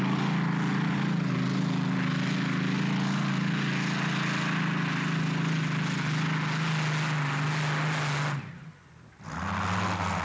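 Rolls-Royce Griffon V12 aero engine of a pulling tractor running at full power as it drags the weight sled. Its note climbs at the start, then slowly drops in pitch as it pulls. The sound cuts out sharply about eight and a half seconds in and comes back about a second later.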